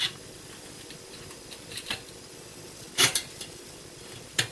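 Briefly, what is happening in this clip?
Sheet-steel drywall profile being cut with tin snips and handled: irregular metallic clicks, clinks and snips.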